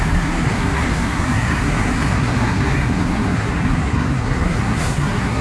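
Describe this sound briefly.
Steady low rumble of road traffic heard outdoors.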